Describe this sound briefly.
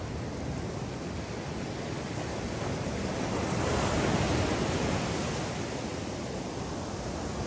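Surf breaking and washing up the shore.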